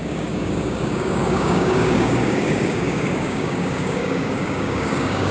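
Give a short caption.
Road traffic passing close by: a car drives past, swelling and fading.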